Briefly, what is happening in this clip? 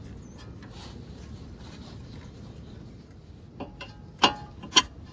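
Outer tie rod end being screwed by hand onto the threaded inner tie rod: faint handling and rubbing.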